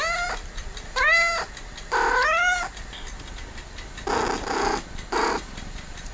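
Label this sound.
cat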